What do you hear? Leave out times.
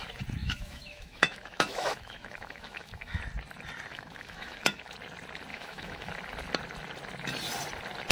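Fish curry bubbling and sizzling in a metal wok, with a metal slotted spatula clinking and scraping against the pan several times as it is stirred.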